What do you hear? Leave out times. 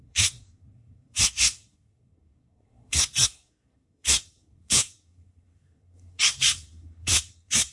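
Ashy drongo singing: a few short rising whistled notes.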